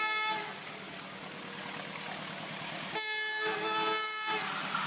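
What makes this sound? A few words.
passenger train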